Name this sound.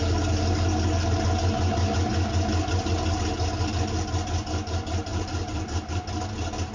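car engine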